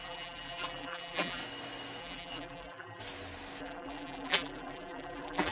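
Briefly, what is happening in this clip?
Dell Optiplex 390 desktop computer running open on the bench with a steady fan hum.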